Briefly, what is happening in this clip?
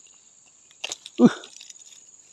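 Insects chirring steadily at a high pitch.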